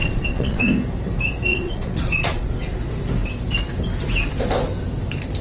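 A marker squeaking on a whiteboard in a string of short, faint, high squeaks as characters are written, with a few light taps.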